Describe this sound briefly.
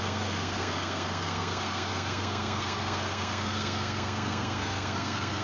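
Multi-blade chopper-shredder driven by an 18 HP electric motor, running steadily with a deep, even hum and a dense whir from its blades as leafy green plants are fed through and shredded.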